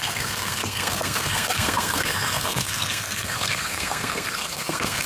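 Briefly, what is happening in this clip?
Water from a garden hose spray nozzle running steadily into a plastic paddling pool, with a dog splashing about in the shallow water, giving many short splashes over the hiss of the stream.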